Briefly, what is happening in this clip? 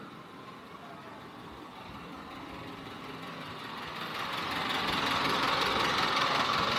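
A motor vehicle passing close by.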